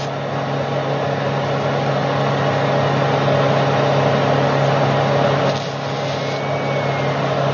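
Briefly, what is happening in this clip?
MIG welding with .035 ER70S-6 solid steel wire from a Miller Multimatic 220 AC/DC: the steady crackling sizzle of the arc as a bead is laid, joining a new pintle hitch to a thin-walled steel trailer tongue tube.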